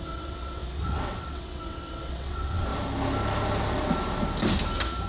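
Forklift reversing alarm beeping in a steady repeating pattern over the low rumble of its engine as it backs up to pull on the chain. A single sharp bang stands out near the end.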